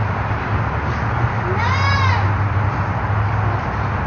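A single short, high-pitched cry about two seconds in, rising and then falling in pitch, most likely a baby in the audience, over a steady low hum.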